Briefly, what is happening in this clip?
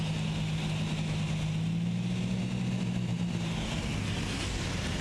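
Cessna 310's twin piston engines and propellers droning, heard inside the cabin on the landing approach.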